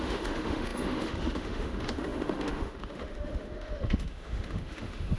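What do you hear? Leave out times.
Electric mountain bike riding over rough, rocky trail: tyres rolling over rock and dirt with a low rumble, the bike rattling and knocking.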